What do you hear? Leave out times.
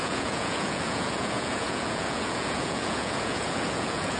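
Flowing river water, a steady even rushing with no change in level.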